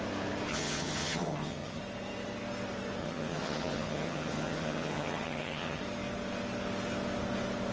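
Indexing-turntable blast cabinet running a dry cycle: a steady motor hum with a short hiss about half a second in and a falling whine as a drive slows, after which the hum picks back up about three seconds in.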